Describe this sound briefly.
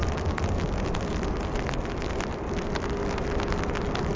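Airbus A380 jet engines running at taxi power as the airliner rolls along the taxiway, a steady low rumble, with many small ticks of raindrops throughout.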